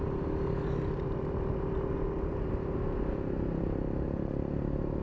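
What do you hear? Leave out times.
Motorcycle engine heard from the rider's seat while riding uphill, with low wind noise on the microphone.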